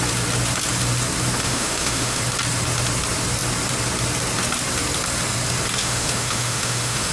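Skewered meat and a red pepper half sizzling on the wire grate of a Severin PG 8545 electric grill: a steady hiss dotted with small crackles and pops, over a low steady hum.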